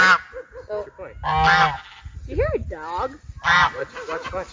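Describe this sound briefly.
Geese honking: many short calls one after another, some overlapping, with a couple of brief lulls.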